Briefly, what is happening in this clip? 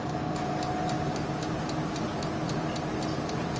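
Turbo convection oven running: a steady fan whir and hum with fine ticking throughout.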